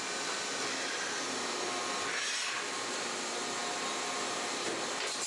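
2001 Kiwa KNH400 horizontal machining center running with a steady rushing hiss. There is a brief louder swell about two seconds in, and a sharp high hiss of air near the end as the shutter inside the machine opens.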